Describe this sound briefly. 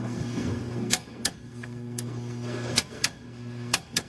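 Ratchet of a torque wrench clicking in short strokes as a rear suspension bolt is tightened.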